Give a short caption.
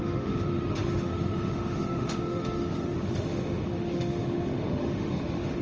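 Interior of a CAF Class 331 electric multiple unit running along the line.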